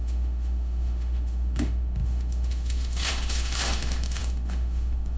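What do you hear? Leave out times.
Foil trading-card pack wrappers crinkling and tearing as hands open packs and handle the cards.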